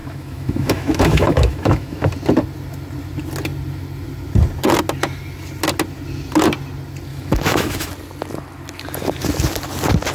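Plastic boot side trim of a BMW E91 being pulled away by hand: irregular clicks and knocks of trim and clips, with rustling of the boot carpet.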